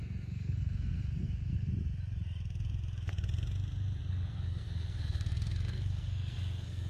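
Wind buffeting the phone's microphone: a steady, gusting low rumble. It drops out briefly near the end.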